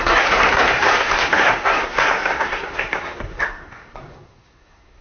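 Audience applauding, many hands clapping at once, thinning out and dying away about four seconds in.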